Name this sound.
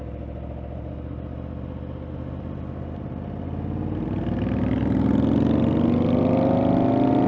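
motorcycle engine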